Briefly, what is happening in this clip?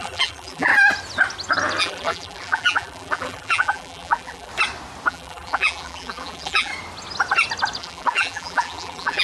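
Common moorhen calls.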